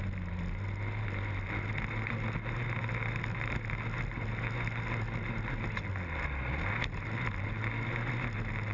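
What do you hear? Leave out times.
Motocross bike engine running hard around a dirt track, heard from a camera mounted on the bike.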